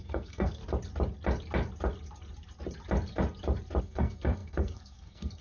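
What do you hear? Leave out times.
Usuba knife slicing a rolled sheet of daikon into fine tsuma strips on a cutting board.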